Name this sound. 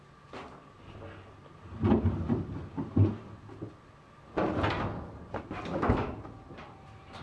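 clothes dryer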